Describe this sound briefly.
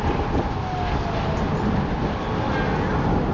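Wind buffeting the microphone over the hum of city traffic far below, with an emergency siren wailing and yelping.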